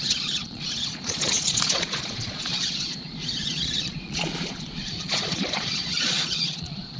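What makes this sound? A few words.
fishing lure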